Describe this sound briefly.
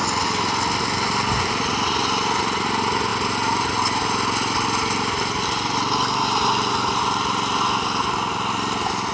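Small engine of a walk-behind power trowel running steadily as it smooths a fresh concrete slab.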